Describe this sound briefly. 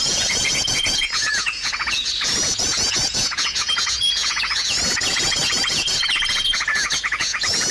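Many small birds calling and chirping together, drawn in by bird luring.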